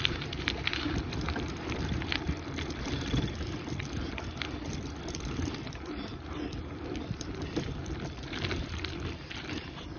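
Bicycle rolling over rough, cracked asphalt: a steady low rumble of tyres and road, with scattered clicks and rattles from the bike.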